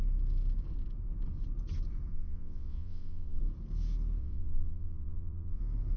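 Ford Tourneo Custom's diesel engine running at low revs as the van moves off slowly, heard from inside the cabin as a steady low rumble.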